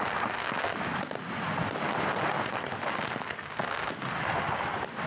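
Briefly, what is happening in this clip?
Aerial firework shells bursting in quick, irregular succession. The many sharp bangs sit over a steady rushing noise from the display.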